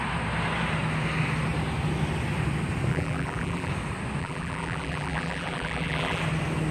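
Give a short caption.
Traffic on a toll road.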